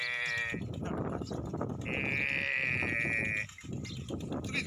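Tharparkar cattle in a moving herd calling twice: a short call at the start and a longer, higher-pitched call about two seconds in, over steady low background noise.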